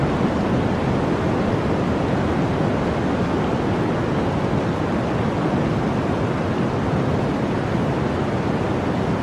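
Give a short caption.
Blizzard ambience.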